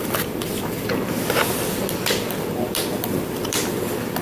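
Trading cards and a soft plastic card sleeve being handled: faint rustling with a few sharp little clicks scattered through.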